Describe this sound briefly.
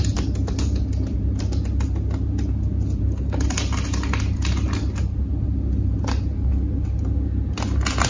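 A budgie scrabbling and pecking at a sheet of newspaper.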